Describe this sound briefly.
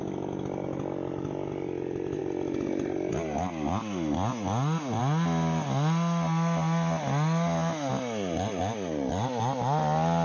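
Falcon two-stroke chainsaw at full throttle cutting through a tree trunk, its pitch wavering under load.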